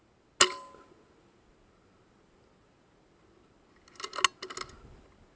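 A single sharp shot from a .177 FX Wildcat air rifle about half a second in, with a brief metallic ring. About three and a half seconds in comes a quick run of mechanical clicks as the rifle's cocking lever is cycled to load the next pellet.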